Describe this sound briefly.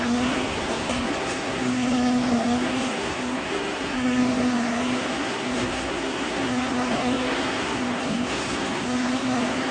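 Shark Navigator upright vacuum running on carpet.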